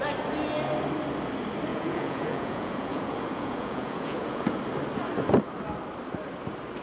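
Background chatter: many voices talking over one another, with one sharp knock about five seconds in.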